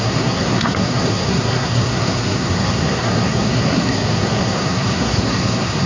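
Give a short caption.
Insects, crickets among them, trilling in a steady chorus: a constant high trill with a faster even pulsing above it. A low steady rumble lies underneath.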